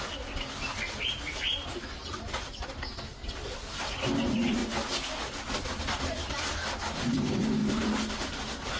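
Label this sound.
dove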